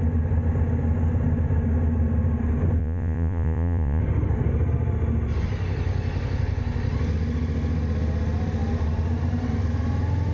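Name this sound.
motorcycle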